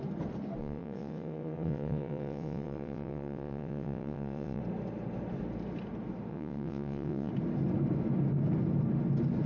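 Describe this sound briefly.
Inside the cabin of a Mazda2 (Demio) with a 1.5 litre diesel engine while it is driven on the road: a steady rumble of engine and tyre noise.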